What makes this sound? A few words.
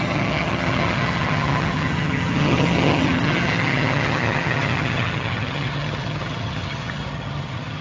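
light aircraft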